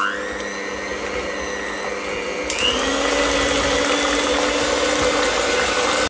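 Mandine electric hand mixer starting up and beating cold, set pastry cream in a stainless steel bowl to loosen it. The motor whine rises as it spins up, steps up in pitch about two and a half seconds in as the speed is raised, and breaks off for an instant near the end before running on.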